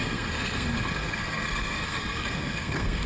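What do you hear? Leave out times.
Wind and water noise on an open fishing boat.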